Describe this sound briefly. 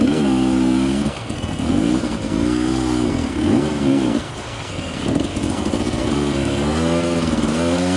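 Off-road dirt bike engine revving up and down over and over, its pitch rising and falling in quick throttle bursts with short lulls between them, as it is ridden over rough, muddy ground.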